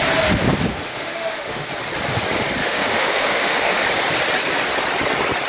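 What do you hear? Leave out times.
Heavy rainstorm: strong wind and driving rain in a dense, steady rush, with wind buffeting the microphone.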